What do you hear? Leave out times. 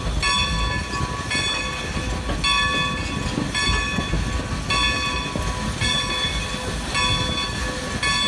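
Steam locomotive No. 90, a 2-10-0 Decapod, running, heard from beside the cab.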